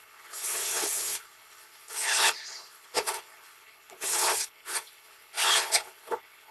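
Cordless drill running in about five short bursts, drilling and driving a screw with a washer through a webbing strap into a small wooden block. A few short sharp clicks fall between the bursts.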